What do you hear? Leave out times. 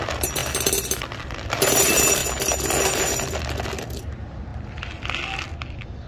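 Whole roasted coffee beans poured into a small stainless steel cup, rattling against the metal.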